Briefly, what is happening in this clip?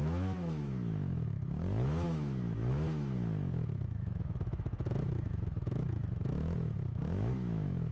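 TVS Apache RTR 200 engine revved through its dual-barrel exhaust.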